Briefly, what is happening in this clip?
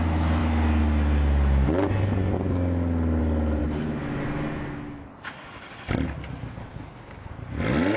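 A BMW X6M's twin-turbo V8, running through an Eisenmann exhaust with Dinan mufflers. It is loud under hard acceleration.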